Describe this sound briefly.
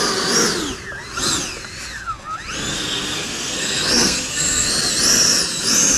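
E-flite Viper 90 mm electric ducted-fan jet whining, rising and falling in pitch several times as the throttle is worked.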